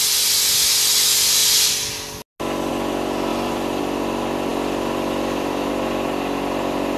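A loud, steady hiss for about two seconds that cuts off abruptly, followed by a steady mechanical drone, like a motor running.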